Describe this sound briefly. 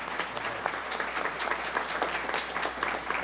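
Audience applauding.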